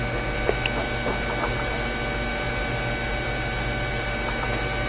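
Steady electrical mains hum with a faint high whine, the background noise of the recording setup, with a couple of faint clicks about a second in.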